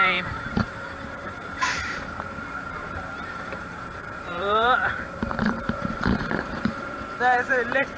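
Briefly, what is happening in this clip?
Voices and clacks on a mine-train roller coaster.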